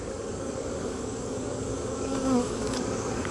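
Honeybees buzzing in a steady hum over an opened hive, with one bee's buzz standing out briefly as it passes close a little past halfway. The bees are a little antsy at having the hive opened.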